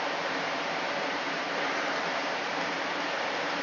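Steady background hiss of room tone with a faint low hum, with no distinct handling sounds.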